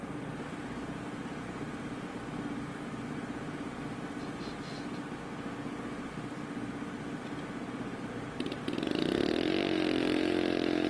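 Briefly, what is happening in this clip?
Small garden tractor engine running steadily.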